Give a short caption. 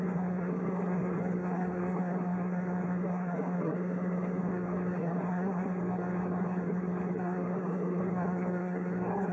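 Airbus A320 cabin noise in flight: a steady rush of airflow with the engines' constant low drone and a fainter higher tone over it.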